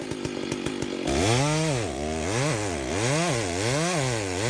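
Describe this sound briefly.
Two-stroke chainsaw cutting into the trunk of a fire-weakened tree, its engine speed rising and falling again and again, with stretches held steady in the cut.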